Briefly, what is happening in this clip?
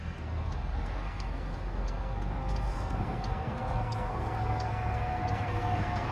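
Diesel locomotive running with a steady low rumble.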